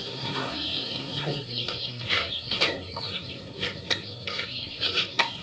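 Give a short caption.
Chickens clucking, with rapid high, falling chirps all through.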